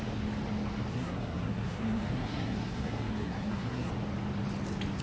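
Steady low hum of a motor vehicle's engine in nearby street traffic over a low rumble, with a few faint clicks near the end.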